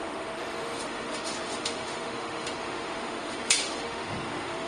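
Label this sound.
machine hum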